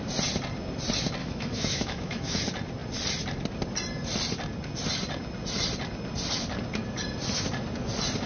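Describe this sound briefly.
Three-dimensional box folder gluer machine running: a steady mechanical clatter and rumble of its feeder, belts and rollers.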